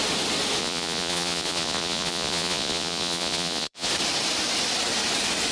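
Steady rushing of waterfall water. The sound cuts out for a moment about four seconds in and comes back slightly louder and brighter.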